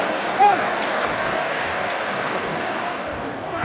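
Steady football-stadium ambience on a match broadcast: an even wash of background noise, with a faint shout under a second in.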